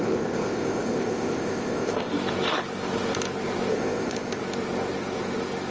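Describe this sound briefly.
Road and wind noise from driving a snow-covered highway in a blizzard.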